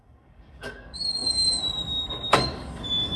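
A door opening: a click, then a thin, high squeak held for about a second and a half, then a sharp clack, with a brief second squeak after it.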